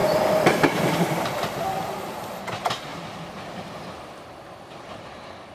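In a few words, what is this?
train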